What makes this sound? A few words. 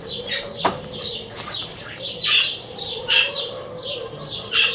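birds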